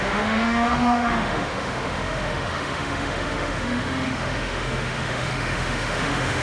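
A cow mooing once, a long call that rises and falls in pitch, starting just after the beginning, over a steady background noise.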